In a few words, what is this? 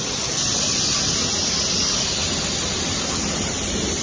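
water spray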